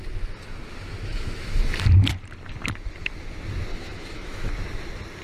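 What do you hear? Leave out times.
Rushing grade III–IV high-volume whitewater around a kayak, heard from a camera on the boater, with frequent splashes and knocks as waves break over the boat and the paddle bites.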